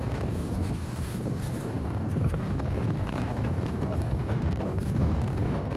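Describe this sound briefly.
Outboard motor on a small boat running at speed, mixed with heavy wind buffeting the microphone and the rush of the wake.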